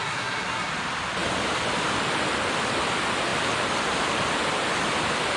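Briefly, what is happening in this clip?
Fast white-water mountain stream rushing over rocks, a steady roar of water.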